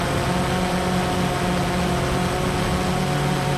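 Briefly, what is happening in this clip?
Camera drone's motors and propellers whirring steadily, a loud buzzing hum with several held pitches that drift slightly as the motors change speed.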